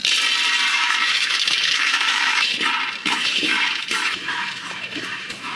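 Red-skinned peanuts poured into a steel wok for roasting: a dense rattling clatter of nuts hitting the metal for about three seconds, thinning to scattered clicks as they settle and are stirred with a spatula.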